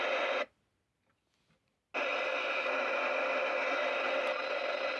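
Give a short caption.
A CB radio's speaker gives a steady hiss of static on an open FM channel.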